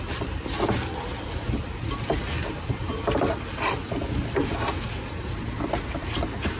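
Halved, oil-coated potatoes being tossed by hand in a glass bowl: an irregular string of soft knocks and clicks as the pieces tumble against each other and the glass, a few louder knocks in the middle.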